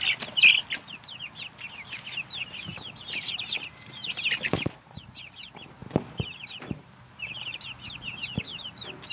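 A brooder of young chicks, about four weeks old, peeping continuously in quick, high chirps. A few sharp knocks sound over it about four and a half, five and a half, six and a half and eight and a half seconds in.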